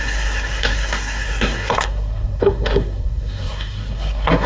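Several sharp clicks and light knocks from a handheld recorder being switched off and handled, the loudest click near the end, over a steady low room hum.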